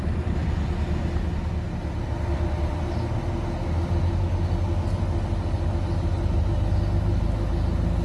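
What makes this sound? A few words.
truck engine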